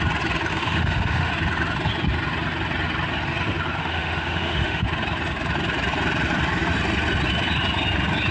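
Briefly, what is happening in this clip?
KAI CC201 diesel-electric locomotive hauling a passenger train as it approaches, its diesel engine growing steadily louder as it draws near, with a few short knocks along the way.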